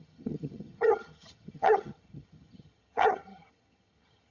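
A dog barking three times: sharp single barks, the first about a second in and the next two about a second apart. Low rumbling noise comes just before the first bark.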